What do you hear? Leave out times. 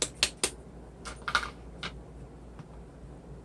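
Small hard clicks and taps of plastic acrylic craft-paint bottles being handled and set down on the table.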